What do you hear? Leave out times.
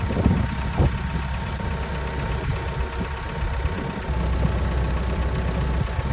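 Versatile 150 tractor's diesel engine running steadily while its front loader raises a round straw bale, with a few brief thumps.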